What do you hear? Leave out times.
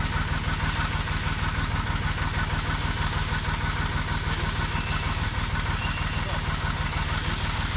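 Massey Ferguson tractor engine running steadily at an even speed.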